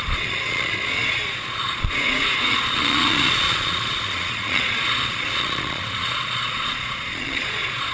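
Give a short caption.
Dirt bike engine revving up and down while riding across sand dunes, under a steady rushing noise.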